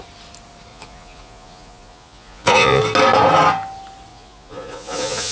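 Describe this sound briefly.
Scattered knocks and clunks as the axe head is handled in its tank of liquid.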